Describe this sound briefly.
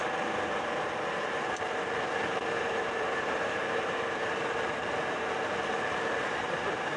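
Freezer-room condensing unit running steadily: the Dorin H281CS semi-hermetic reciprocating compressor and its condenser fan give an even mechanical hum with a few steady whining tones.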